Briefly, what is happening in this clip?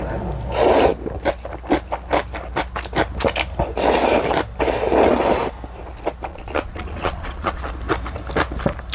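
Close-miked mukbang eating of warm noodle soup.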